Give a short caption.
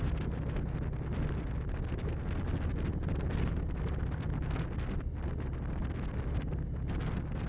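Wind buffeting the microphone over the steady low drone of a cruiser motorcycle's engine cruising at road speed.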